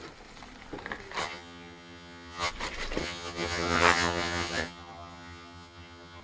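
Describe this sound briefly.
Jeep Wrangler Rubicon crawling over wet rocks.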